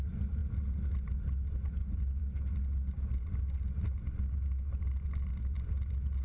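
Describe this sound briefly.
Christen Eagle biplane's piston engine and propeller running steadily at low power while taxiing, a constant deep drone.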